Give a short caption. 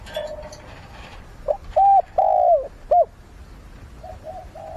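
Spotted dove cooing.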